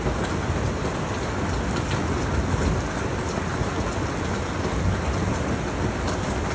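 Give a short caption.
Heavy thunderstorm downpour: rain pouring steadily, an even hiss of drops that holds at the same level throughout.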